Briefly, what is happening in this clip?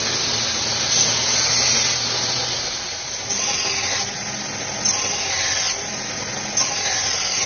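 Belt grinder running while a Böhler N695 steel knife blade is ground on the belt.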